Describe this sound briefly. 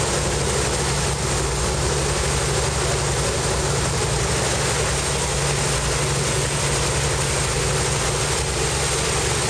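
Boat's engine running steadily under way, with the rush of its wake and wind on the microphone.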